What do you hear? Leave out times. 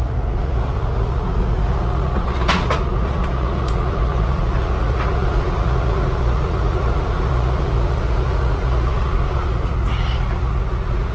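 Steady low hum of an idling truck's diesel engine, heard from the back of the box body.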